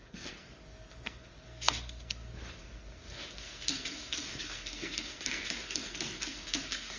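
Hand trigger spray bottle squirting water in quick repeated sprays onto a car's paint, wetting it for wet sanding. A single sharp click comes about two seconds in.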